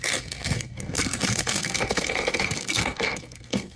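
Plastic packaging crinkling and tearing as a pack of perm rods is opened by hand, a busy, irregular crackle with a sharp loud crackle just after the start.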